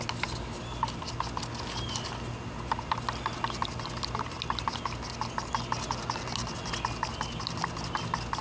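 Stir stick clicking and scraping against a plastic drinking cup while catalyst is mixed into fiberglass resin: a quick, irregular run of light ticks and taps.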